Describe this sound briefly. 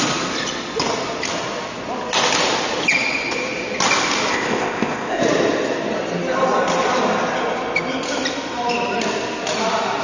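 Badminton play in a reverberant sports hall: sharp racket strikes on the shuttlecock at irregular intervals, with short squeaks of shoes on the court floor and voices in the background.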